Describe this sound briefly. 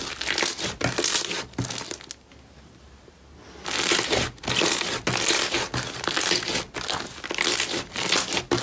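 Hands kneading, pressing and stretching thick slime: a rapid, irregular run of crackling pops as air pockets in the slime burst.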